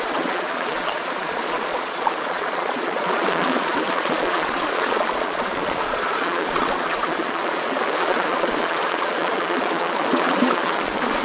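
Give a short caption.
Fast river current rushing over a shallow, stony riffle: a steady, even hiss of water.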